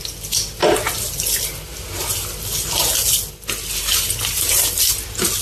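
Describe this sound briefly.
A hand squishing and kneading a moist mix of cooked rice, flour, chopped onion and coriander in a steel bowl, in soft irregular squelches and scrapes.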